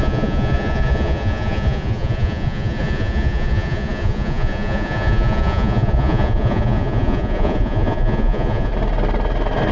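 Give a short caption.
Écureuil helicopter's turbine and rotor heard from inside the cabin: a steady drone with a whine over it, as it descends on approach to land on a grass field.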